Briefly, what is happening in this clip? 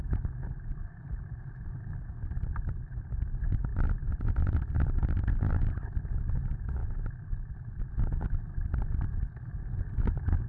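Rumbling wind noise on a bicycle-mounted camera's microphone during a ride on wet pavement, with tyre hiss and scattered knocks from bumps in the road.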